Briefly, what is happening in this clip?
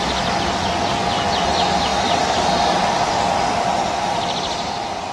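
LNER B1 steam locomotive 61306 'Mayflower' and its carriages running past and drawing away, a steady rolling rumble with short runs of clicks.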